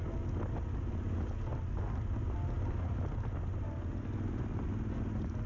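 Wind rushing over the microphone, with the low steady drone of a Yamaha XT1200Z Super Ténéré's parallel-twin engine running at road speed.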